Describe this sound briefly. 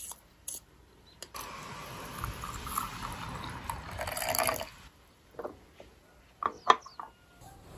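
Hot water pouring into a white porcelain tea pitcher.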